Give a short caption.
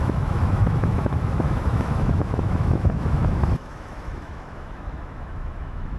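Loud low rumble of road traffic with wind buffeting the microphone.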